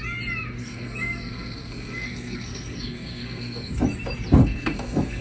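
Birdsong played from a television's garden footage: a repeated arching chirp, then quicker, higher chirps. About three and a half seconds in, a run of soft thumps and taps begins.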